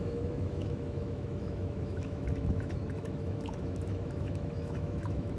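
A steady low mechanical rumble with a constant hum, like a running engine, fills the sound. Over it come faint, irregular wet clicks of a dog lapping water from a plastic cup held in a hand.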